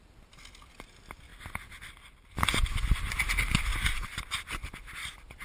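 Mountain bike riding down the dirt jump line: tyre noise on dirt and leaves builds with a few knocks, then about two and a half seconds in comes a sudden loud rush with heavy low thumps as it passes close by, fading over the last second or two.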